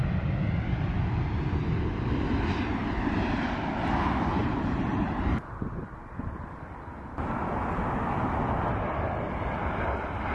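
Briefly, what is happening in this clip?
Airbus A320 jet engines running as the airliner taxis: a steady engine noise with slowly sweeping tones and a brief rising whine. It drops and jumps sharply a few times.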